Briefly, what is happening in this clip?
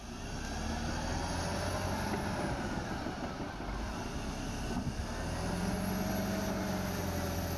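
Heavy diesel engine of a crawler bulldozer working, its note rising and falling repeatedly under load.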